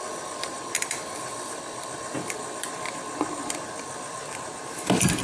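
Light metallic clicking from pliers and tiny lighter valve parts being handled: a few faint single clicks in the first seconds, then a quick cluster of sharper, louder clicks about five seconds in.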